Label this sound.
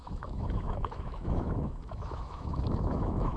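kayak paddle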